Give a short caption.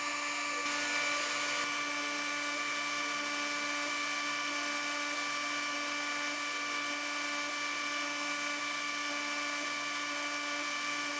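Hobby CNC router's spindle running with a steady whine of several high tones while milling a relief into wood.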